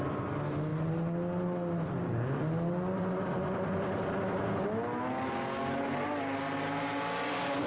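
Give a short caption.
Drag-racing Holden Commodore engine at full throttle on a quarter-mile pass, its pitch climbing through the gears.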